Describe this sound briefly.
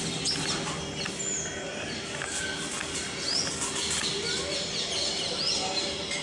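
Birds chirping outdoors in short high notes and quick rising whistles, with a few sharp clicks, over a steady low hum and background noise.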